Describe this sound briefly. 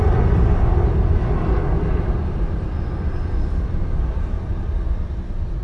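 Four jet engines of a Boeing 747 freighter running as it passes and moves away down the runway: a deep, rumbling engine noise that fades steadily.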